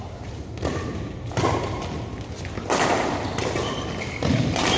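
Badminton rackets striking a shuttlecock in a doubles rally: several sharp hits about a second apart, echoing in a large hall.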